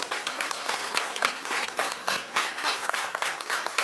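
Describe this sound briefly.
Audience applauding loudly, many hands clapping without a break.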